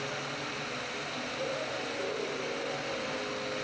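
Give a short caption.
Loud, steady rushing hiss from the playing video's sound track through a screen's speaker, starting abruptly as playback begins. Faint low tones show through under the hiss.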